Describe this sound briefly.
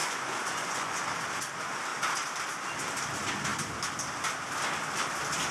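Heavy rain pouring steadily, with a dense crackle of drops striking hard surfaces close by.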